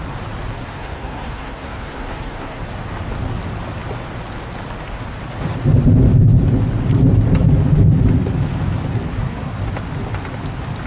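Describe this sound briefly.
Heavy rain on window glass, a steady even hiss.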